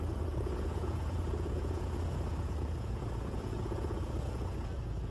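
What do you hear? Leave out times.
Engine and propeller of a single-engine light plane running steadily, heard inside the cabin as the plane rolls along a runway.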